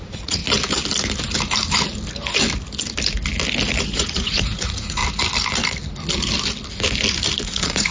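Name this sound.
beads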